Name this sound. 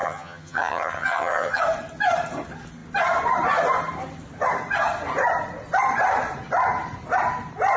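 dog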